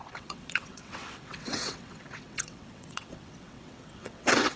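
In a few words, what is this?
chewing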